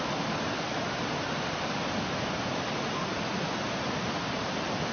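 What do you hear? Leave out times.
Water rushing steadily and evenly, with no breaks.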